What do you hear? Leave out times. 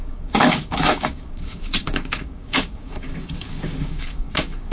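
Trading cards in plastic holders and graded slabs being picked up and set down on a table.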